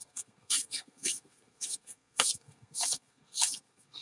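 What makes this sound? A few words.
trading cards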